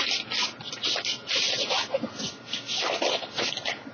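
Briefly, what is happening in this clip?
Paper LP inner sleeve and cardboard gatefold album jacket rustling and sliding as they are handled, in a run of short, irregular scrapes.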